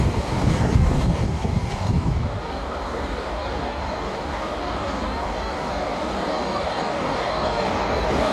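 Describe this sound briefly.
A freight train passing close at speed.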